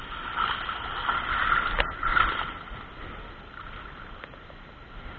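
Shallow stream water splashing as a mountain bike is walked through it. A few sharp knocks from the bike come one and a half to two and a half seconds in and again near the end.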